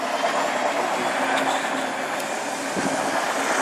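City bus pulling away from the stop, its engine running under acceleration with a steady low hum beneath road noise.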